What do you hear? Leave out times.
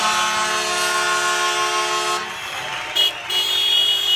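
Vehicle horns honking in three long held blasts.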